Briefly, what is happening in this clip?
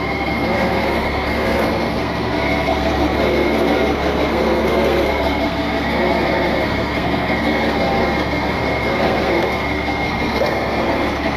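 Tow truck engine idling steadily.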